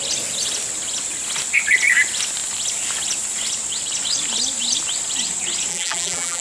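Outdoor bush ambience: birds chirping over and over in short falling notes above a steady high-pitched drone, with a louder warbling bird call about one and a half seconds in.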